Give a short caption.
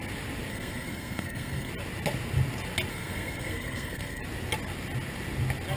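A volleyball being struck by hands during a rally.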